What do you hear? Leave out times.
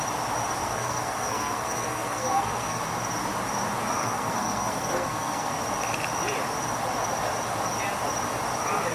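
Crickets trilling: one high, evenly pulsing note that never stops, over a steady low background rumble.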